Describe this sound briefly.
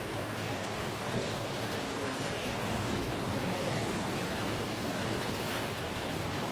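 Steady rushing wash of ocean surf against the shore, an even water noise without breaks.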